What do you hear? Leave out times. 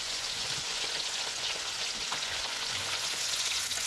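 Fish steaks sizzling and crackling steadily as they shallow-fry in mustard oil in a metal kadai, with a few faint clicks as tongs turn them.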